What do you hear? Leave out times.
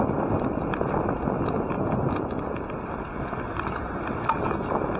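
Bicycle riding on a paved road, picked up by a bike-mounted camera: steady road and wind rumble with light, irregular mechanical clicking and rattling.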